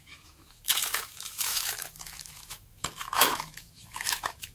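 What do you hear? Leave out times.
Slime being handled and mixed with small foam beads: irregular crunching and crackling, with sharp clicks scattered through it.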